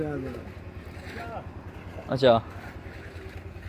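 A man's voice in conversation: a phrase trailing off at the start, a faint remark in the middle and a short "accha" about two and a half seconds in, over a steady low rumble.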